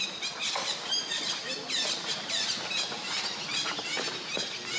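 Baby macaque making high, squeaky calls over and over, several a second, many of them short falling chirps. A single sharp tap about four and a half seconds in.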